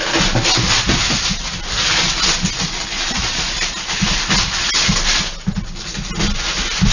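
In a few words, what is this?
plastic wrap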